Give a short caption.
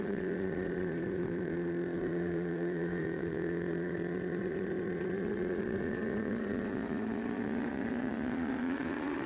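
Sport motorcycle engine heard from onboard while lapping a race track, its note rising and falling with the throttle through the corners.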